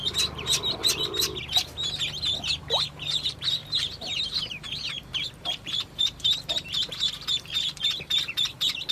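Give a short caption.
A brood of ducklings peeping nonstop, many high-pitched calls overlapping into a continuous chorus.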